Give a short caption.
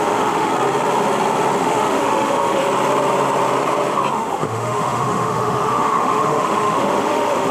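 Kubota M6240SUH tractor's turbocharged diesel engine running through a new aftermarket exhaust pipe, idling with its pitch rising and falling a few times as it is revved.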